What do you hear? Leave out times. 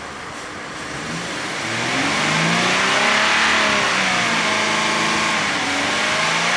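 2014 Ford Mustang engine, fitted with an aftermarket cold air intake, free-revved with the hood open: about four revs that climb and fall back.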